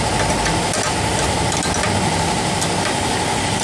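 Several sharp metallic ticks from an open-end wrench working the alternator's adjusting bolt, scattered irregularly over a low steady hum. The bolt is being turned to tension a new fan belt.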